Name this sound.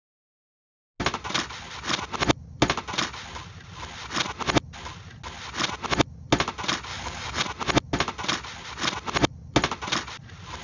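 laptop crushing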